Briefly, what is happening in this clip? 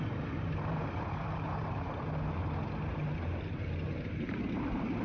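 Loud, steady drone of heavy engines, as on an old war-film soundtrack.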